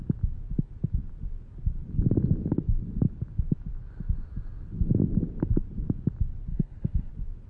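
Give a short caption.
Recorded lung sounds.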